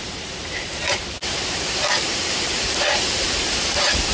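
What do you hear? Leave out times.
A T-handle spiral auger boring into a log.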